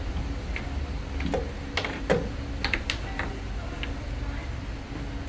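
A series of irregular sharp clicks and taps from chess pieces being set down on the boards and chess-clock buttons being pressed during rapid play, over a steady low hum.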